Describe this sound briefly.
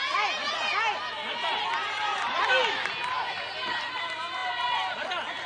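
Many overlapping shouts and calls from women players and the people around the pitch during open play in a football match, with no clear words.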